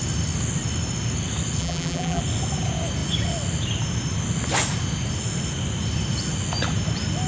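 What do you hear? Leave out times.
Steady high-pitched chorus of insects over a low rumble.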